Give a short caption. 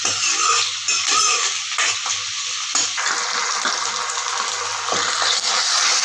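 Chopped onions and ginger-garlic sizzling in hot oil in a kadai, stirred with a steel ladle that scrapes and clacks against the pan.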